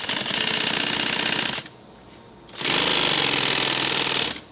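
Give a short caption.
Industrial sewing machine stitching camouflage fabric in short runs of rapid, rhythmic needle strokes.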